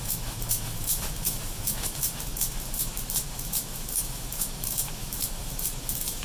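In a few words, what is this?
beads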